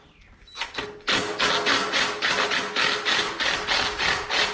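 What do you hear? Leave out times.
Cordless impact driver with a 7/16 socket hammering out a shroud bolt on a Briggs & Stratton 8 hp engine. After a brief blip.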